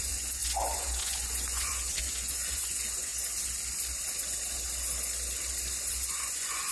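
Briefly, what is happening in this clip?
Night chorus of frogs and tree frogs: a dense, steady high-pitched trilling.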